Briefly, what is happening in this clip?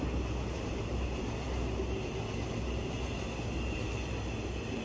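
Taiwan Railway electric multiple-unit trains rumbling past on a concrete viaduct, with a high steady tone over the wheel-on-rail rumble. One train passes.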